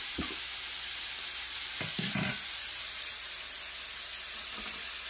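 Minced-lamb keema patties sizzling in oil in a frying pan, with a few short knocks and scrapes of a metal spatula on the pan, the loudest about two and a half seconds in.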